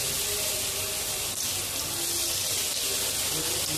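Bakwan vegetable fritters frying in a pan of hot oil, a steady sizzle, with a few light clicks of the spoon as batter is scooped and dropped in.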